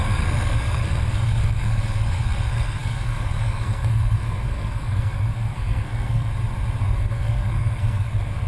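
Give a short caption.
Mercedes-Benz C280 heard from inside the cabin at track speed: the engine runs steadily under load over a heavy, steady low rumble of wind and road noise.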